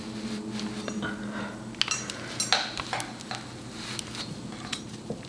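An electric hot comb being handled and drawn back through a wig's hair: scattered light clicks and scrapes, the loudest about two and a half seconds in, over a steady low hum.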